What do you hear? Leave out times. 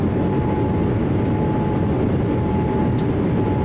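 Steady jet noise of a Boeing 787-8 airliner: an even, low rushing sound with a faint high whine held throughout.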